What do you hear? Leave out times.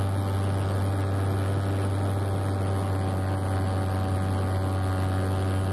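Paramotor's backpack engine and propeller running steadily in flight.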